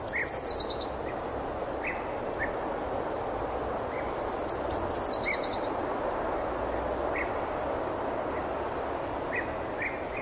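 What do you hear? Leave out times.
Forest ambience of birdsong.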